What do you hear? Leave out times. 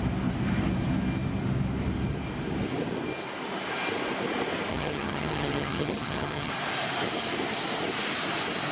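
C-130 Hercules' four Allison T56 turboprop engines running on the ground.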